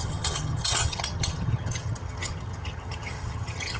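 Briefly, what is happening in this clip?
Doberman puppy eating raw meat from a stainless steel bowl.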